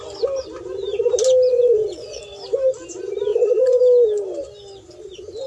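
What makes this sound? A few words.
dove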